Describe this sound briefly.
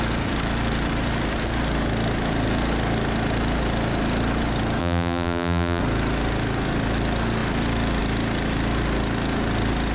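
Snowblower's small single-cylinder engine running steadily, its note shifting a few times, during a test run after a belt replacement.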